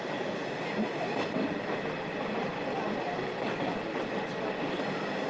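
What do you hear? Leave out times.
Inside a JNR 50-series passenger coach with the window slightly open: the train runs with a steady rumble.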